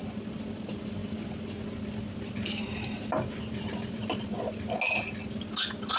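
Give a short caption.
Metal spoon clinking against a ceramic mug while stirring milk: irregular sharp clinks.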